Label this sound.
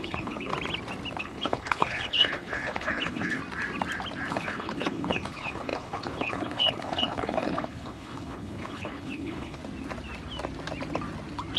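duckling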